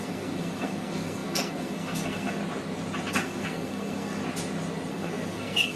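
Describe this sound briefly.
Hotpoint front-loading washing machine in its wash cycle: a towel tumbling in the drum through soapy water over a steady low motor hum. Scattered light clicks and splashes.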